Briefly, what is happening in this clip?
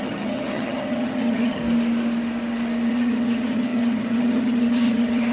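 Steady cabin noise inside an electric airport rail-link train carriage: a low hum that swells and fades several times over a bed of running noise, with a few faint clicks.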